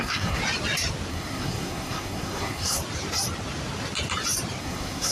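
A few brief, light rustles and scrapes of cut denim pieces being handled, spaced irregularly over a few seconds.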